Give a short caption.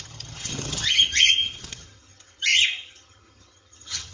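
Wings of a pet cockatiel flapping as it flies in and lands.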